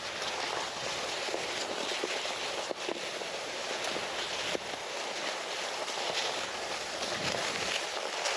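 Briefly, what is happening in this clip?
Cross-country skis scraping and gliding over hard snow, a continuous rasp broken by repeated stroke-by-stroke scrapes.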